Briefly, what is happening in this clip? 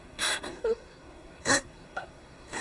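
A young woman crying quietly to herself.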